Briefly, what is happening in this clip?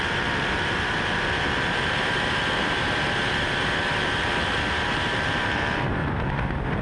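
Ducati 1198 superbike's L-twin engine at full throttle with heavy wind rush.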